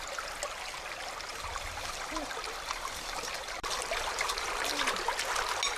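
Shallow stream trickling and flowing over stones, with a few sharp clicks and knocks in the second half as a blade works among the stones in the water.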